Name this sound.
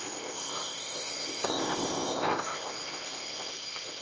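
welding torch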